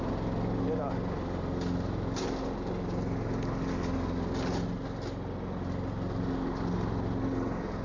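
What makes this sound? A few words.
riding mower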